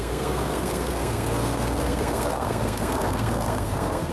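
Car tyres crunching over a freshly laid gravel driveway, with the engine's low hum underneath. The crunch grows louder toward the middle and then eases off.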